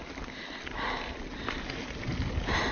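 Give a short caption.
Mountain bike rolling along a forest singletrack: uneven rumble of tyres on the trail and wind on the camera's microphone.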